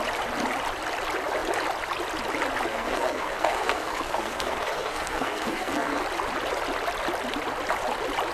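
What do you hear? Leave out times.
Snowmelt mountain stream flowing steadily: a constant rushing babble with many tiny splashes.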